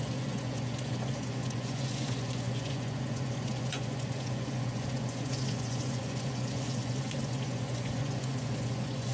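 Steak strips, onion and a jalapeño sizzling steadily in a ridged cast-iron grill pan, with a fork clicking against the pan as the meat is turned, sharpest once about four seconds in. A steady low hum runs underneath.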